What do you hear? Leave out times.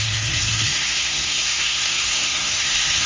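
Leeks, bell pepper and garlic sizzling in olive oil in a skillet on medium-high heat, stirred with a silicone spatula. A few knocks come as sliced yellow squash and zucchini go into the pan, and the sizzle carries on as they are stirred in. A low hum comes and goes underneath.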